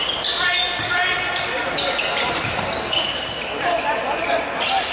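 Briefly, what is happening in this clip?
Basketball game sounds on a hardwood gym court: a ball bouncing and players' feet moving, over a steady background of crowd and bench voices.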